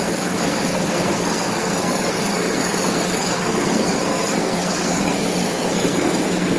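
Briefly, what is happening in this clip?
Helicopter hovering close overhead: steady rotor and turbine noise mixed with the rush of rotor downwash, with a high whine running through it.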